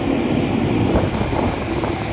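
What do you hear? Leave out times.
Embraer E190's twin jet engines winding down after shutdown.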